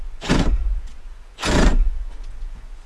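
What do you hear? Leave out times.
Cordless drill driving screws into cedar fence boards: several short trigger bursts.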